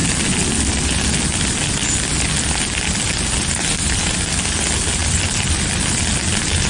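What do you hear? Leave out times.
Steady rain falling on a puddle and wet gravel: a fine, even hiss with scattered drip ticks.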